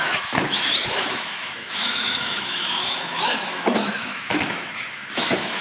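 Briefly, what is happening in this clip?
Radio-controlled monster truck driving hard, its electric motor whining in rising and falling pitch as the throttle is worked, with tyre squeals and sharp knocks as it hits ramps and lands.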